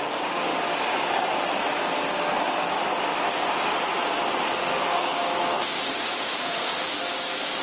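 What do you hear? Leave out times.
Loud, steady industrial machinery noise: a dense hiss with a faint underlying hum and a couple of light knocks, with no hammer blows.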